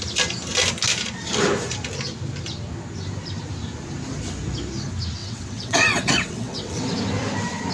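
A few sharp clicks and taps of metal steering box parts being handled, then two loud short bursts about five and a half seconds in, over a low steady rumble.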